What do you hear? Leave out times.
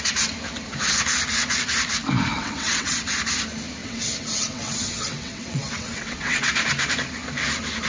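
A foam-backed 320-grit sanding sheet rubbed by hand over the painted MDF cabinet door's edge and curved profile. Light, scratchy back-and-forth strokes come in bursts with short pauses between them.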